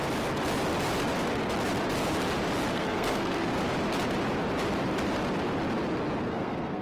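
Loud, continuous noise of a building collapsing in a demolition, with a few sharp cracks.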